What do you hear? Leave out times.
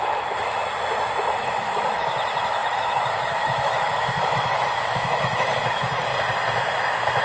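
Resort Minori diesel railcar train (converted KiHa 48s) running past on the line, growing steadily louder as it approaches.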